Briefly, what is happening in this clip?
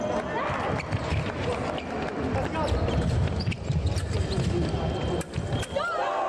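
Fencing hall sound: a steady murmur of voices, with rubber-soled shoes squeaking in short bursts on the piste and now and then a sharp knock.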